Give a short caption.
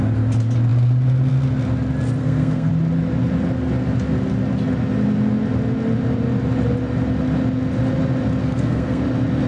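Interior sound of a Roslagsbanan X10p electric commuter train under way.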